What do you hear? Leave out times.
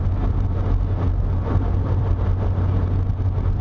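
Car interior driving noise: a steady, loud low rumble of engine and road.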